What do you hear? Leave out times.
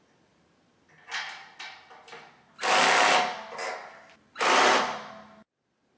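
Metal clicks and knocks as a bolt and the steel rail are fitted at the bed frame's corner joint.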